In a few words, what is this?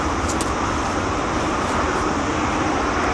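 vehicle noise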